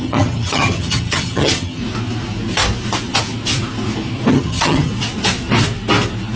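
A hand shovel scooping wet mortar, and mortar slapping onto a brick wall: a string of irregular sharp scrapes and slaps, about two a second, over a low steady hum.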